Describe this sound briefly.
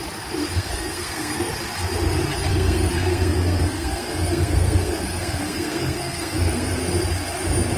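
REL C600H crawler drill rig running: a steady, heavy mechanical rumble that swells and eases, with a thin high whine over it.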